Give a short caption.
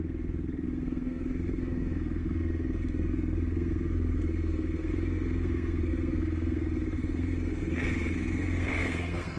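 Dirt bike engine running at low speed over a rough trail, with rattling from the bike.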